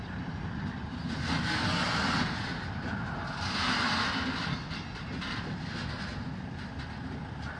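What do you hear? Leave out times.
Container freight train's flat wagons rolling past: a steady low rumble of wheels on rail.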